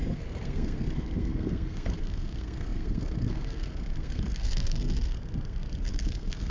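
Wind buffeting the microphone on a moving bike: a heavy, fluttering low rumble, with a few light clicks and rattles along the way.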